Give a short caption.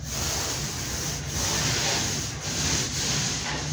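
Wide paint roller on an extension pole rolling paint onto a drywall wall.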